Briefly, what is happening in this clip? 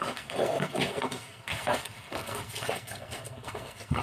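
Cardboard parcel box and its packaging being handled and opened by hand: irregular rustling, scraping and sharp taps and knocks of cardboard.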